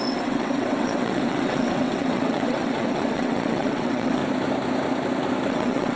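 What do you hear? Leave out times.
Diesel engine of an SNCB series 71 shunting locomotive, with its ABC engine, running steadily with a low drone.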